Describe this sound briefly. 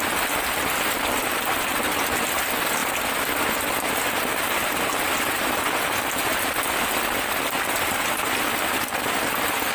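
Steady rain falling on dense forest foliage and the ground, an even hiss of drops throughout.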